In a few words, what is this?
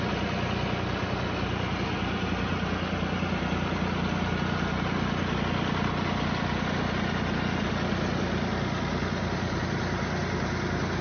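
tractor engine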